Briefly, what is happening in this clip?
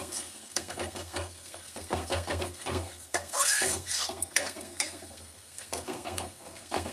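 A metal spoon stirring and scraping thick masala paste around an aluminium kadai, in irregular strokes, with the paste sizzling as it fries in oil.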